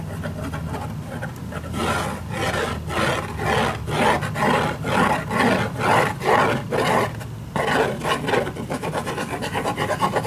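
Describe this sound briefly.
White craft glue squeezed from a plastic squeeze bottle onto chipboard.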